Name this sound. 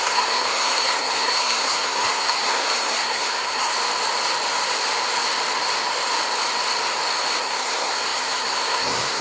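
coffee roaster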